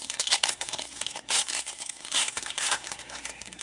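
Hockey trading-card pack wrapper crinkling and rustling in irregular bursts as the pack is opened and the cards are pulled out and handled.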